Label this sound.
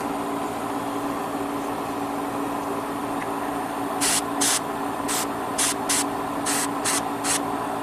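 airbrush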